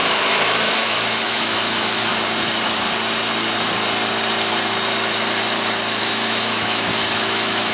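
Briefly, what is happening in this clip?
A narrowboat's inboard diesel engine running steadily at cruising speed.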